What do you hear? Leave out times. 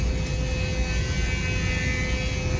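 Electric forklift's motor humming steadily over a low rumble.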